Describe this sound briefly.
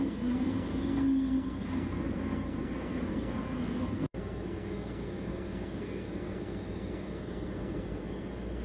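Caterpillar M322F wheeled excavator's diesel engine running steadily under working load.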